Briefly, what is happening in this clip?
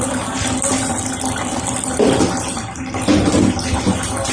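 Pot of rib soup boiling on a gas stove, a steady bubbling hiss under a low hum, with a few short clinks and knocks as a spoon and plastic containers are handled.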